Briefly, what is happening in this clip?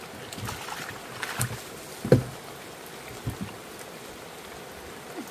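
Steady rain falling, heard as an even hiss.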